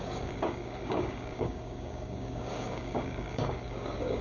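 Small plastic model-kit parts being handled and fitted together, giving a handful of light clicks and taps, the sharpest about three and a half seconds in, over a faint steady hum.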